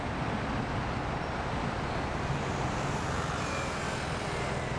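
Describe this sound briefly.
Busy city-street traffic with car engines running at low speed.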